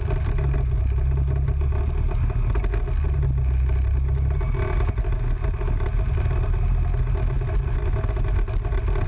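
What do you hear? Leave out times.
Off-road vehicle driving along a dirt trail: a loud, steady mix of engine and tyre noise with a heavy, wavering low rumble, heard from a camera mounted on the vehicle.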